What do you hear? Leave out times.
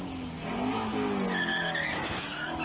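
Ford Mustang's engine revving hard, its pitch falling and rising again.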